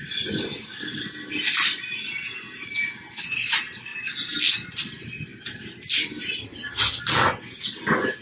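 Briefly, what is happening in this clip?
Irregular clicks, taps and knocks of things being handled on a kitchen counter.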